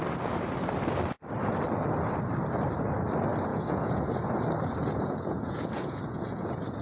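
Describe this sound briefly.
Heavy wind buffeting the microphone of a phone carried on a moving motorbike: a dense, rumbling rush of noise with no engine note standing out.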